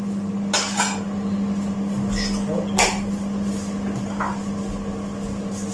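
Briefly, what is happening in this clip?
Light kitchen clicks and knocks: a knife working butter out of a plastic tub and tapping pieces into a metal baking pan.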